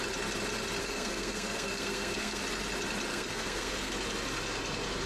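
Honda Civic EK's D16 four-cylinder engine idling steadily while warming up, with a knock that the owner places down in the bottom end of the block and suspects is a failing rod.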